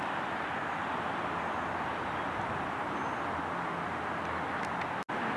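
Steady outdoor hiss of distant road traffic, with no distinct vehicle standing out. The sound cuts out for an instant about four and a half seconds in.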